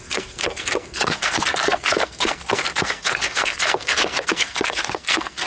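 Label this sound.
knocking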